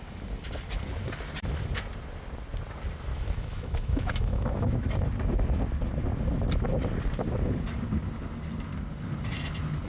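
Wind rumbling over the microphone on the deck of a catamaran under way, swelling in the middle and easing near the end, with a few faint knocks.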